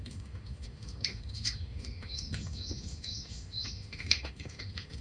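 A cat licking a paste treat off a person's fingers: quiet, quick wet smacks and clicks of its tongue and mouth, with one sharper click a little past the middle.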